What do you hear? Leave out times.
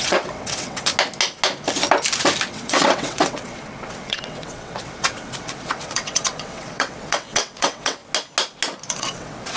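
Light hammer blows on a steel drift punch, metal on metal, driving the shaft out of the cast-iron countershaft bracket of a 1927 South Bend lathe.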